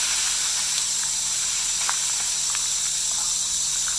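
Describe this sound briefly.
Steady, high-pitched hiss of a rainforest insect chorus, with a few faint scattered clicks.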